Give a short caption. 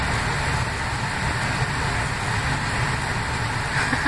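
Steady low rumble of vehicle noise, even and unbroken.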